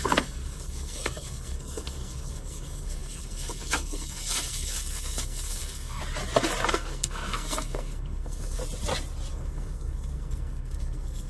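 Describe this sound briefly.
Paper and plastic carrier bags rustling and crinkling in irregular bursts as takeaway food containers are lifted out and unwrapped, over a steady low hum.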